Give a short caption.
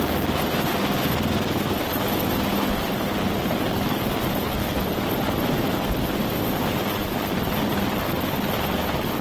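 Bell UH-1 helicopter hovering close overhead: steady, loud rotor and turbine noise with no letup.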